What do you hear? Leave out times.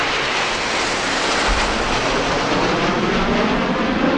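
A formation of nine Snowbirds CT-114 Tutor jet trainers passing overhead.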